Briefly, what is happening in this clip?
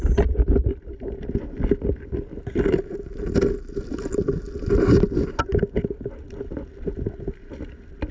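Muffled underwater sound from a camera in a waterproof housing: gurgling, sloshing water over a low rumble, with many scattered clicks and knocks.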